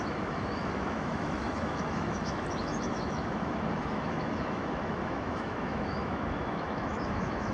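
Steady, even rumble of a distant four-engined Airbus A380 jet airliner on final approach, with faint high chirps above it.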